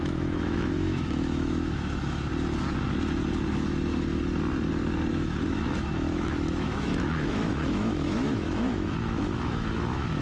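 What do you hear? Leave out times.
Off-road motorcycle engine running continuously, its pitch rising and falling with the throttle, with occasional short knocks.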